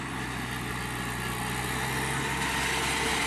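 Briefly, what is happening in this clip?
Diesel farm tractor engine revving hard while the tractor is driven in stunt turns.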